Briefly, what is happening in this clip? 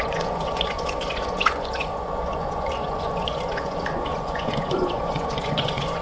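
Water from a drinking fountain's bubbler jet running and splashing onto the steel drain grate, with scattered small drips.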